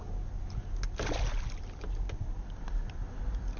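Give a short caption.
Water sloshing and splashing beside a kayak.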